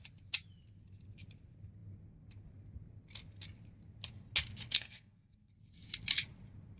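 Small plastic clicks and snaps from a Transformers Galvatron toy's hinged parts being folded and pushed into place as it is converted from robot into car mode. The clicks come singly and in short clusters, most of them around the middle and near the end.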